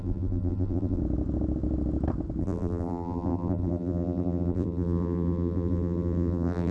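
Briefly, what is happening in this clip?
KTM 790 Duke's parallel-twin engine through a loud Austin Racing aftermarket exhaust, pulling away and accelerating through the gears.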